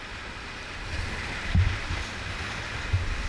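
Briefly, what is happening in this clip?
Whitewater rushing steadily through a steep rapid, heard up close from a kayak, with irregular dull low thumps.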